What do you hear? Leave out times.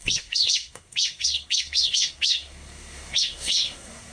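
Bar-winged prinia (ciblek) singing.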